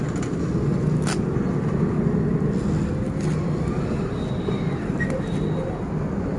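Steady low rumble of motor vehicles, with a few brief crackles and clicks as plastic wrapping and a cardboard parcel are handled.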